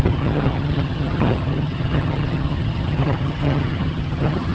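Wind buffeting the camera microphone on a moving motorcycle: a steady low rumble, with the ride's engine and road noise underneath.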